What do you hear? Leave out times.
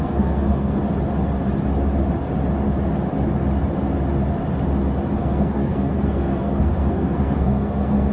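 Saab 340B's twin General Electric CT7 turboprops running at taxi power, heard inside the cabin as a loud, steady low propeller drone with a deep hum.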